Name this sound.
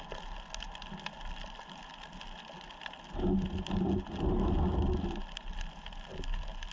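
water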